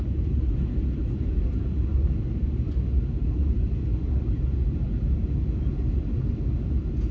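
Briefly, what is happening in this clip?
Steady cabin noise of an Airbus A321neo in flight, heard inside the cabin by the wing: a constant low rumble of engines and airflow with a fainter hiss above it.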